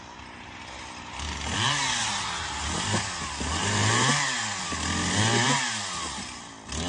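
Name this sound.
chainsaw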